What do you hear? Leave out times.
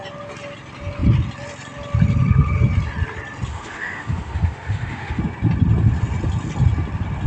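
A small motorboat's engine running steadily over open water.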